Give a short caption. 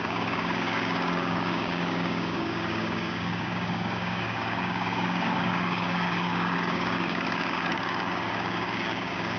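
Small helicopter hovering low.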